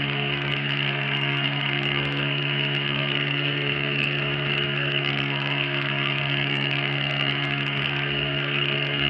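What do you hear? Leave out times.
O.S. 70 Surpass four-stroke glow engine of a model plane, running steadily on the ground with its propeller turning, holding one even speed throughout.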